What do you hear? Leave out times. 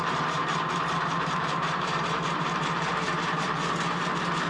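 Stepper motors of a BulkMan3D CNC router driving the gantry and spindle carriage across the table in a jog move. A steady mechanical hum with a thin high whine over it.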